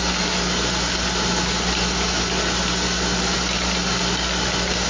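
Surface grinder running: the wheel spins with a steady hum and even hiss as the table carries the block under it on a very light spark-out pass, the last few sparks still coming off, with a few faint ticks.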